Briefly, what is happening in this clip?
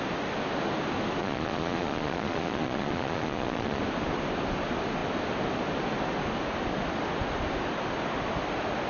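Surf breaking on a sandy beach.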